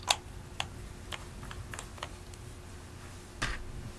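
Handling of small plastic makeup cases: about half a dozen light clicks and taps, the sharpest a third of a second in, and a brief louder rustle near the end.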